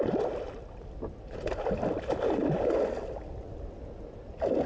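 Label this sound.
water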